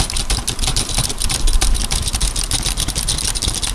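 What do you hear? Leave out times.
Typing on a laptop keyboard.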